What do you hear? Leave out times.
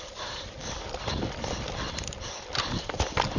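Mountain bike rolling along a dirt singletrack: a low rumble from the tyres with frequent irregular knocks and rattles from the bike jolting over bumps.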